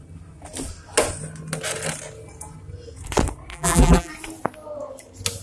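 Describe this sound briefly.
Handling noise from a handheld camera being moved around.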